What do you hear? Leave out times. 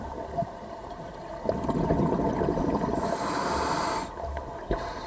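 Scuba diver breathing through a regulator underwater.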